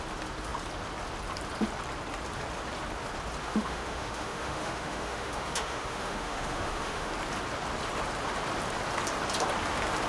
spring rain and thunder, early evening in the backyard
(Sony PCM D50)